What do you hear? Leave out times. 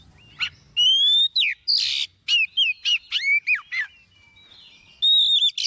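Oriental magpie-robin singing loudly in three long bursts of rapid, varied whistles and sweeping notes.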